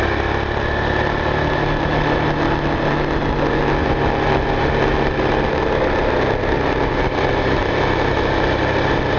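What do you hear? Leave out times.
Motorcycle engine running at road speed, its pitch rising and falling a little through the bends, under steady wind and road rumble on the bike-mounted microphone.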